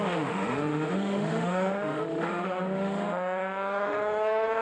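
Two air-cooled VW Beetle flat-four engines launching off a drag-strip start line. The revs dip as the clutches bite about half a second in, then climb steadily as the cars accelerate away.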